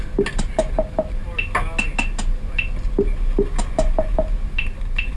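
Irregular light clinks and taps of hard gear being handled, some ringing briefly at a high and a lower pitch, like metal clips and fittings knocking against dive kit.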